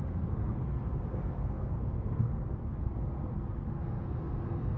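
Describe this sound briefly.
Infiniti Q50's 3.0-litre twin-turbo V6 (VR30) and tyres heard from inside the car while it cruises at a steady speed on the highway: an even low rumble with no revving.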